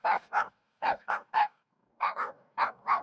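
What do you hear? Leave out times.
Dog barking in quick runs of short barks, with brief pauses between the runs.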